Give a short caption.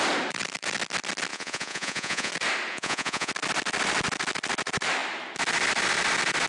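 Several 9 mm H&K MP5 submachine guns firing full-auto in long overlapping bursts. The shots run together into a near-continuous stream, broken by a few brief pauses, and are loud enough to overload the recording.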